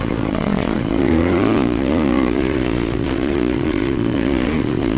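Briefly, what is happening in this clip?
Yamaha dirt bike engine running while riding a dirt trail, its pitch rising and falling as the throttle is opened and eased.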